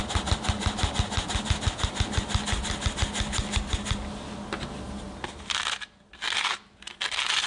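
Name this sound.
sieve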